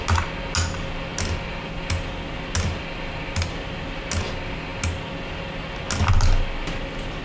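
Scattered single clicks from a computer keyboard and mouse, about one every second or less, over faint room noise, with a soft low thump about six seconds in.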